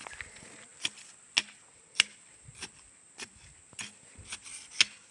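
Bamboo pole being worked down into the ground by hand, giving a series of sharp knocks, about one every half second.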